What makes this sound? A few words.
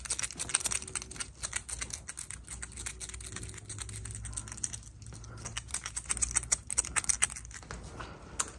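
finger tapping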